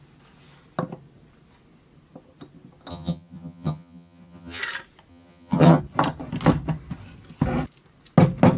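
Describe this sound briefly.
Workshop handling sounds: scattered clicks and knocks of metal and wood as a wooden workpiece is clamped with bar clamps and a steel machine vice.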